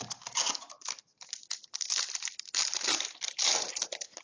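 Trading card pack wrapper being torn open and crinkled by hand: a dense run of irregular crackles and rustles, starting about a third of half a second in.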